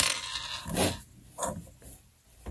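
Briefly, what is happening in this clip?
Screwdriver loosening small Phillips screws in a 3D printer's plastic carriage bracket: irregular small clicks and knocks of the tool and the bracket being handled.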